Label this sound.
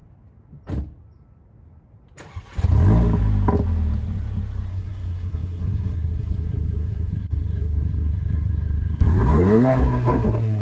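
car engine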